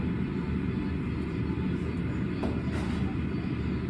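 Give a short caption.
Steady low rumble of background room noise, loud and unbroken.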